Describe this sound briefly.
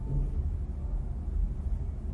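A low, steady background rumble, with no speech.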